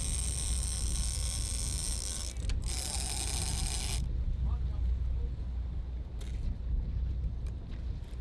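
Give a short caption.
Steady low rumble of a sportfishing boat's engine at sea, broken by bursts of high-pitched mechanical buzzing.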